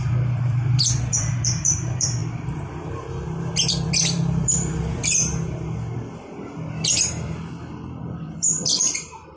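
Caged lovebirds calling with sharp, high chirps and short squawks in quick clusters, about six bursts in all, the loudest around the middle and near the end. A low steady hum runs underneath and stops just before the end.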